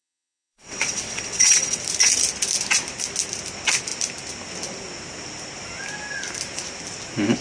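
Beads of a cheap roadside imitation sphatik (crystal) mala clicking and scraping against each other as two are rubbed together for a spark test. The clicking starts about a second in, with a few sharper clicks in the first few seconds.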